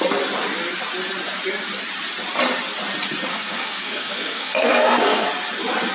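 Aluminium machine parts being handled and set down on a concrete floor: scattered metallic clinks and knocks over a steady workshop hiss, with a louder, brief clatter about four and a half seconds in.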